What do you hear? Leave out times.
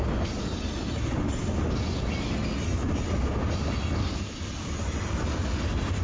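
Freight train of tank cars rolling past close by: a loud, steady rumble of steel wheels on rail.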